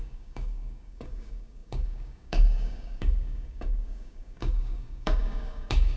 Sound effects > Human sounds and actions
cave steps
steps, walk